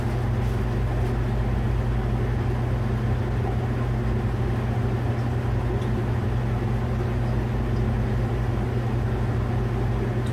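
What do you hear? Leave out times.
Steady hum of a saltwater reef aquarium's running equipment: pumps droning on a low mains tone.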